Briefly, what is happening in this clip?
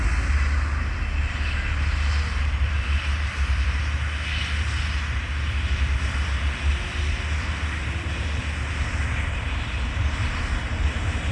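Steady drone of a distant tractor and round baler-wrapper at work, with wind rumbling on the microphone.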